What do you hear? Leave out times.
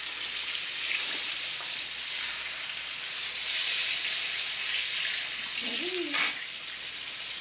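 Flour-dredged chicken shallow-frying in a skillet of oil.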